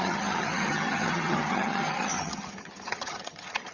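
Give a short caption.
Sewing head of an automatic one-loop big bag sewing machine running in two steady stretches, stitching a loop strap onto the bag.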